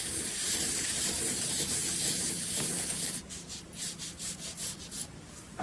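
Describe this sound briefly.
Pencil scratching lightly on paper in many short strokes as a circle is sketched, quiet throughout.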